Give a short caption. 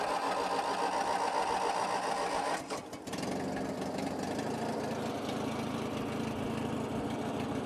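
Briggs & Stratton opposed-twin engine of a Craftsman LT1000 lawn tractor running on choke just after starting.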